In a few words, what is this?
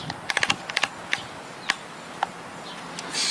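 ambience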